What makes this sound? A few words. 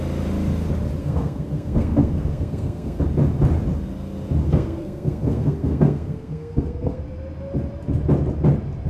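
subway train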